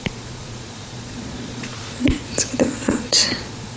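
A few soft clicks, the sharpest about two seconds in, followed by several short, soft breathy sounds like faint whispering, over a low steady room hum.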